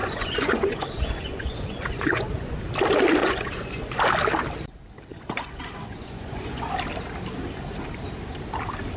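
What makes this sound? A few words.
water splash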